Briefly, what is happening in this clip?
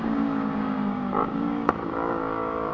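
Sport motorcycle engine running at road speed, its pitch steady for long stretches and broken by a few quick gear changes.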